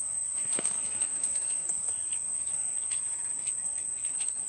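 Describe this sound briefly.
Steady, high-pitched insect drone with faint scattered ticks.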